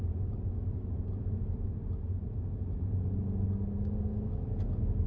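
Audi A5 quattro heard from inside its cabin while driving at road speed: a steady low rumble of engine and tyre noise.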